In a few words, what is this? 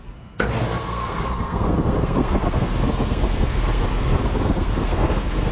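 air conditioner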